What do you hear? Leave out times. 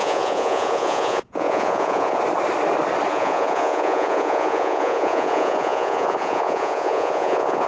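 Steady rain falling, an even rushing hiss with faint scattered drop taps.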